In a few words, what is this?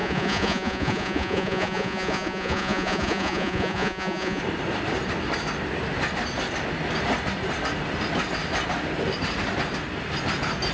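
freight train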